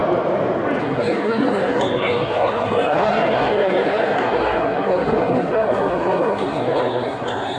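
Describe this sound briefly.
Live basketball play on a hardwood gym floor: the ball bouncing as it is dribbled, short high sneaker squeaks, and indistinct shouts from players and spectators, echoing in the large hall.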